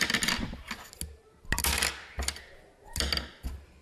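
Pens dropped onto a hard surface, clattering in three rattling bursts: one at the start, the sharpest about one and a half seconds in, and another about three seconds in.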